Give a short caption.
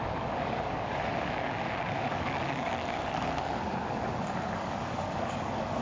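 Steady street traffic noise of cars driving on a wet cobblestone road, with a Tatra-Yug K1 tram approaching slowly on its rails.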